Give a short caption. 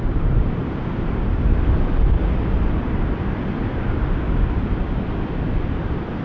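Ocean surf breaking as a steady low rush, with wind buffeting the microphone.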